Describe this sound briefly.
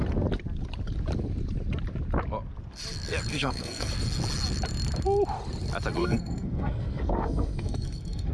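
Wind buffeting the kayak-mounted camera microphone as a steady low rumble, with small waves slapping and knocking against the plastic kayak hull.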